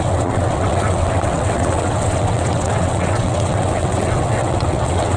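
A large flock of domestic laying ducks quacking together in a steady, dense chatter.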